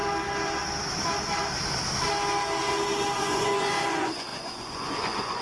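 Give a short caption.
ALCO WDG 3A diesel locomotive sounding its horn as it passes close at speed.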